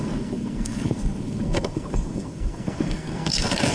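Wind rumbling on the microphone over water lapping against a small plastic boat, with a few light knocks. Near the end comes a louder stretch of splashing as a big bass in a landing net is drawn in beside the boat.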